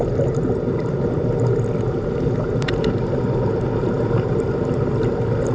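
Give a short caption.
Stream water heard underwater.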